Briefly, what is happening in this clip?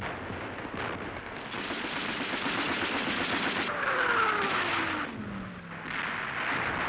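Battle sound: dense machine-gun and rifle fire crackling.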